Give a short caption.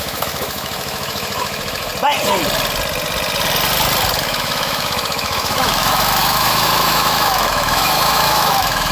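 A small motor scooter engine idling.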